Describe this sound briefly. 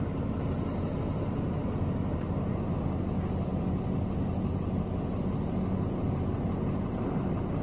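Service truck's inline-six engine running with the PTO engaged, driving the hydraulics that work the outriggers and crane boom: a steady hum and drone.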